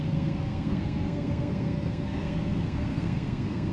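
MTR K-Train heard from inside the carriage while running at speed: a steady rumble of wheels on track with an even hum over it.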